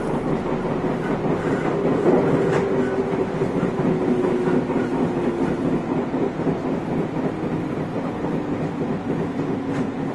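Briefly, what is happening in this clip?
Running noise inside the motor car of a JR 221 series electric train.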